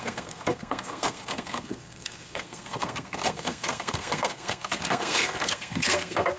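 Hands handling plastic accessory parts in a plastic storage case: a string of light clicks and taps, busier and mixed with rustling in the second half.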